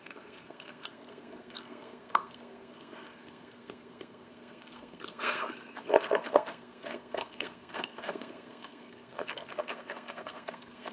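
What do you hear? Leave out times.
Gum being chewed and smacked close to the microphone.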